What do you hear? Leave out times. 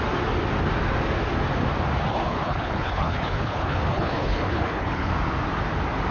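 A steady broad rumble of an approaching Coaster commuter train.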